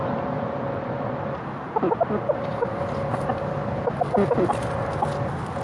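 Bantam chickens clucking: a few short clucks about two seconds in, then a quick run of clucks around four seconds in and one more near five seconds.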